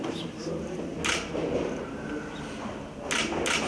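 Camera shutter clicks, three in all: one about a second in and a quick pair near the end, over a low murmur of voices.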